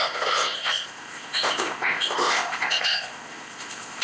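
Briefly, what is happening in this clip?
Ceramic bowls, plates and chopsticks clinking and knocking against each other and a steel counter as a bowl of ramen is assembled, in short irregular bursts of clatter.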